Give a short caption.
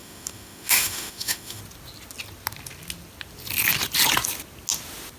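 Thick clear glitter slime being squeezed and pressed between fingers: soft squelches and scattered sticky clicking pops.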